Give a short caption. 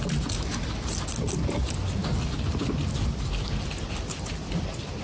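Several guinea pigs chewing fresh greens: faint, rapid crisp crunching and nibbling clicks.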